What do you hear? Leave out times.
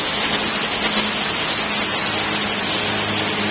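Rushing creek water pouring over rocks, a steady rush.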